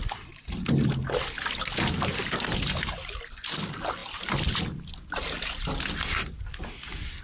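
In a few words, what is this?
water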